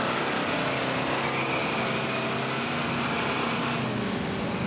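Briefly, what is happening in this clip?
Engines of off-road 4x4 vehicles working as they climb a steep dirt track, heard across several short clips.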